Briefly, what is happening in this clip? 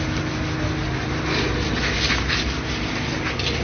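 Rubbing and scraping sounds over a steady low hum.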